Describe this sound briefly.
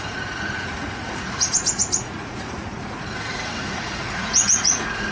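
Gouldian finches giving short, high, downward-sweeping chirps in quick clusters of two to five, over the steady noise of a fan.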